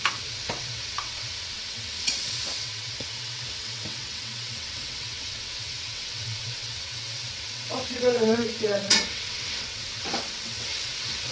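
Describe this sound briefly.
Minced meat and onions frying in a pan.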